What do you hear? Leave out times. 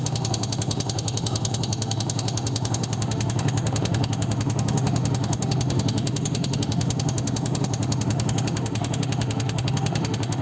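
Small boat's motor running steadily under way, with a low hum and a rapid, even pulse.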